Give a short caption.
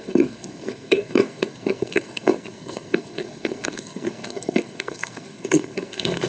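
Close-miked biting and chewing of hard, dry lumps.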